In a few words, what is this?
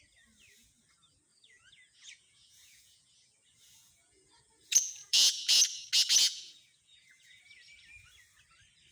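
francolin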